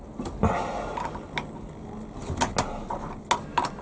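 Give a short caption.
Scattered small metallic clicks and taps of a hex key and hand driver working screws tight in a lathe's steel compound slide.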